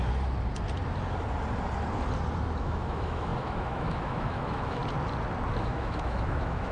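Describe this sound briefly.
City road traffic: a steady low rumble of passing cars.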